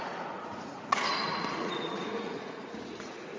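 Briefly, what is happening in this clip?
Badminton play in a large sports hall.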